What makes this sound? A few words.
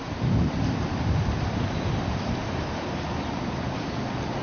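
ambience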